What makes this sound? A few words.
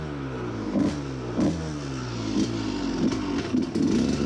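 motorcycle engine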